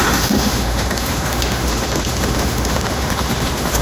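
Thick goat-and-vegetable stew simmering in a metal pot, a steady patter of bubbling and spattering with a few faint ticks.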